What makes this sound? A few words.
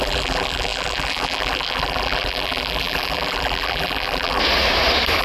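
vehicle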